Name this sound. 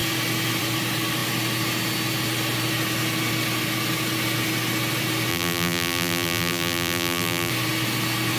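flow bench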